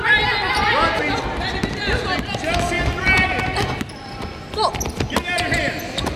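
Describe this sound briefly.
Basketballs bouncing on a hardwood court, mixed with indistinct players' voices and calls in a large arena.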